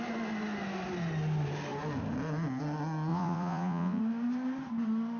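Abarth Grande Punto rally car engine passing close through a tight bend: the revs drop as it slows into the corner, then climb steadily as it accelerates away.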